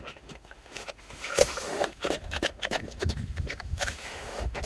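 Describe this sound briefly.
Black bear biting into and chewing a whole watermelon: wet, irregular crunching of the rind and flesh, with a few louder cracks as pieces of rind break off.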